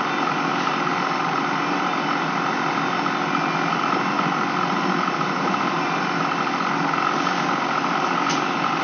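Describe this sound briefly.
Steady machine drone with a constant hum, unchanging throughout.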